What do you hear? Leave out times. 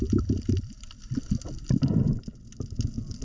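Underwater sound picked up by the camera.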